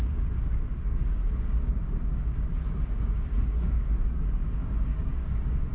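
A car driving along, heard as a steady, deep rumble of road and travel noise.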